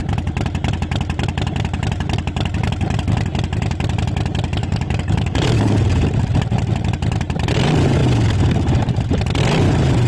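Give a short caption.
Harley-Davidson Forty Eight's air-cooled 1200 cc Evolution V-twin running through Vance & Hines Short Shots staggered exhaust, heard close to the tips: a steady idle.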